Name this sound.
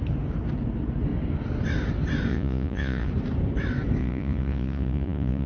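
bird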